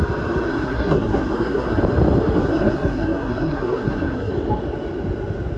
Soundscapes > Urban
ratikka1 copy
The tram driving by was recorded In Tampere, Hervanta. The sound file contains a sound of tram driving by. I used an Iphone 14 to record this sound. It can be used for sound processing applications and projects for example.
traffic, tram